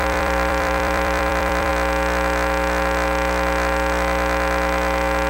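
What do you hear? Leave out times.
Steady electrical hum made of several constant tones with a faint hiss above, unchanging throughout.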